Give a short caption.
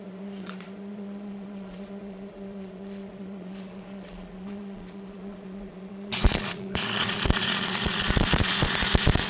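Wire-feed (MIG) welder tack-welding steel.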